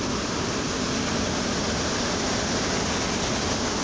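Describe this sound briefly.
Ocean surf breaking and washing up a sandy beach.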